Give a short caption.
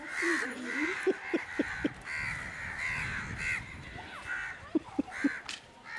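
Crows cawing over and over, several calls overlapping.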